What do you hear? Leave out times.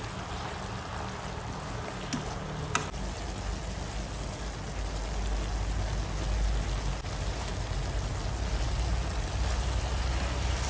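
Fried eggplant slices sizzling and bubbling in a fish-sauce, garlic and chili sauce in a nonstick frying pan, with utensils stirring. Two sharp taps on the pan come later on.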